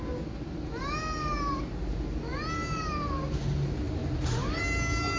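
Cat meowing: a faint, lower meow at the start, then three loud, high meows about a second long each, rising then falling in pitch, the last one longer and steadier near the end.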